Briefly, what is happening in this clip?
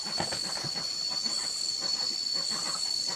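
Steady high-pitched insect drone.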